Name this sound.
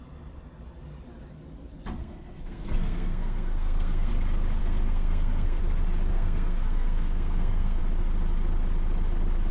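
bus engine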